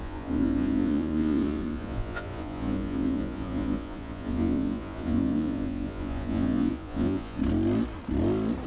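Dirt bike engine running under throttle on a rocky climb. It is held on steadily at first, then blipped on and off in short bursts, about one a second, through the second half.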